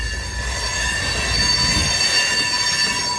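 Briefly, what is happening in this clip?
Freight train of tank cars rolling slowly past, its steel wheels squealing against the rails in several steady high tones over a low rumble.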